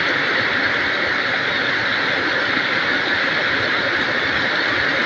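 Heavy rain pouring down, a steady, even hiss that does not let up.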